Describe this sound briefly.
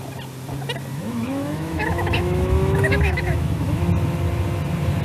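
Car engine idling, heard from inside the cabin.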